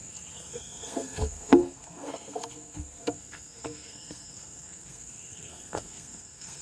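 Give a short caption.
Steady high drone of forest insects, with irregular knocks of bamboo poles being handled and set down.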